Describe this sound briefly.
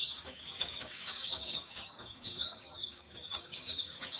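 Birds chirping.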